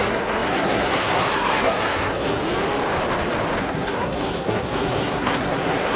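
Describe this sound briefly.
Wind rushing over the microphone of a motorbike in motion, with a faint engine note rising and falling underneath.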